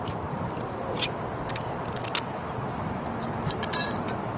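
Thin stainless steel plates of a Bushbox Micro Pocket wood stove being slotted together by hand: a few light metallic clicks, the loudest a short jingling clink about four seconds in.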